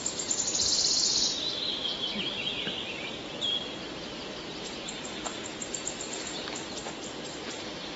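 Wood warbler singing: a run of very high ticking notes that speeds up into a shivering trill and slides down in pitch, then a second run of high ticking notes starts about four and a half seconds in.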